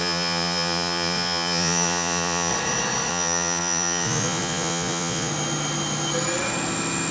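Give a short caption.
Haas VF-1B vertical machining center's gear-head spindle running with no cut.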